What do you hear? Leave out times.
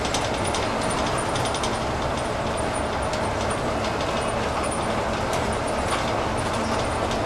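City bus interior while driving: steady engine and road noise.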